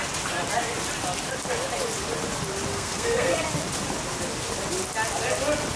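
Steady rain falling, with voices calling out over it at intervals.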